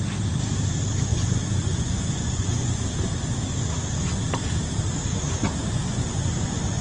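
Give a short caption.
Steady high-pitched insect chorus, gently pulsing, over a low rumble.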